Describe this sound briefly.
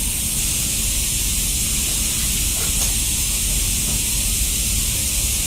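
Steady hiss with a faint low rumble: room tone.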